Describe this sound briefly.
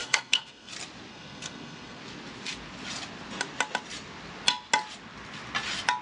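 Steel brick trowels working mortar on a brick wall: repeated metallic scrapes and clinks of the blade on mortar and brick.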